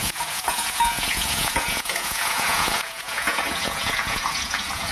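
Chopped onions frying in hot oil in a steel kadhai: a steady sizzle with many small pops and crackles.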